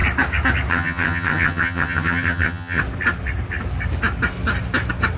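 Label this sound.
duck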